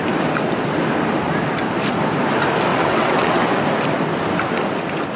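Steady rush of running water in a fur seal pool enclosure, with scattered faint clicks and small splashes, fading out at the end.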